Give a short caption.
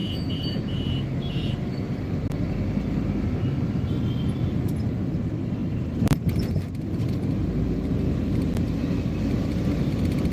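Steady rumble of engine and road noise heard from inside a moving vehicle.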